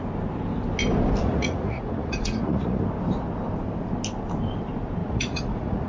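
Spoon and fork clinking and scraping on ceramic plates, with a wooden spatula working rice in a pan: a scatter of short sharp clinks, the loudest about a second in, over a steady low background noise.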